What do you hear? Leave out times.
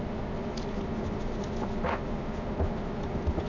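A few sharp knocks and clicks from handling a handheld dough roller and a plastic cutting board on a countertop while bread dough is rolled and shaped.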